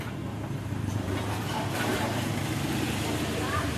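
A steady low hum, stronger from about half a second in, with faint voices in the background.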